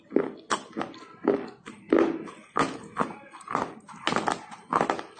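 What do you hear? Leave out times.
Slate pencils being bitten and chewed.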